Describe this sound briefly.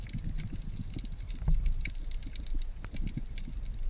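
Underwater noise picked up by a submerged camera.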